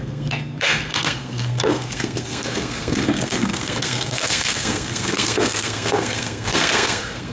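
Clear plastic shrink-wrap crinkling and crackling as it is torn and peeled off a cardboard box, with irregular sharp crackles throughout.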